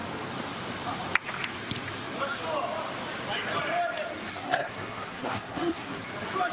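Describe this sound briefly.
Echoing shouts of footballers on an indoor pitch.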